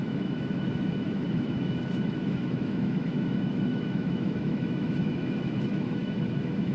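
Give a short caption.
Boeing 737 jetliner cabin noise heard from a window seat over the wing: a steady, loud drone of engines and rushing air, with several faint steady whining tones above it.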